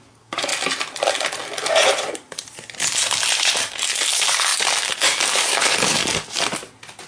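Plastic wrapper of a 2017-18 Panini Prizm Fast Break trading-card pack crinkling and tearing as it is pulled open by hand. A first stretch of rustling, a short lull, then a longer, louder crinkling.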